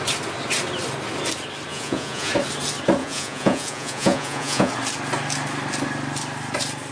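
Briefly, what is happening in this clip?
A large knife chopping and cutting through a giant trevally on a wooden log chopping block: a long run of irregular sharp knocks as the blade strikes through into the wood, with scraping between them. A rushing background noise swells and fades a few times behind it.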